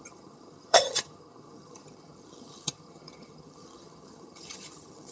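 A sharp metallic clink of camp cookware or a utensil being set down about a second in, followed by a smaller tap near three seconds and faint rustling near the end.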